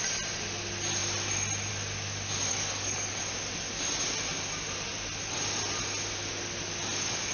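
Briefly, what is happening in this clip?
Factory machinery running.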